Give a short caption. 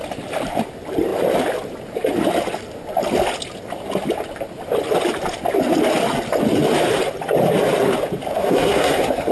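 Wind buffeting the microphone in uneven gusts, with footsteps on the rocky riverbank.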